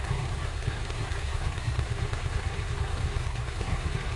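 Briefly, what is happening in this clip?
Heavy diesel engine of earthmoving machinery running steadily with a low rumble.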